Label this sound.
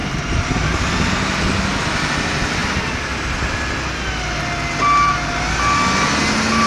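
wheel loader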